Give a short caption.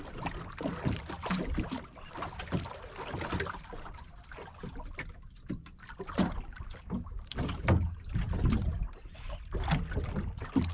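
Sea water slapping and sloshing against the hull of a small outrigger boat in irregular bursts, with wind buffeting the microphone.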